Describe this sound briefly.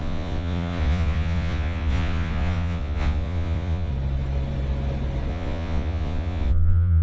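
Steady low mechanical rumble.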